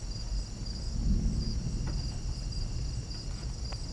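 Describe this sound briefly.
Crickets chirping in a steady, fast-pulsing chorus.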